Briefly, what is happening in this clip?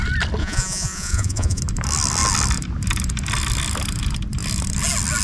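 Spinning reel's drag paying out line as a hooked snook runs, a high-pitched ratcheting buzz in several stretches with short breaks. The reel is a Shimano Nasci 4000XG. A few short bird calls sound over it.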